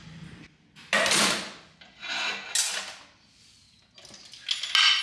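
Scraping and rubbing of metal parts in about four short bursts, from handling the torn-down LS2 V8 engine block.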